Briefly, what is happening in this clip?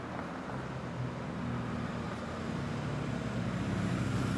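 Steady outdoor rushing noise throughout.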